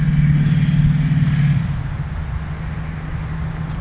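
Motor vehicle engine running with a low, steady hum that is strongest for the first two seconds and then drops off, over a low rumble of road traffic.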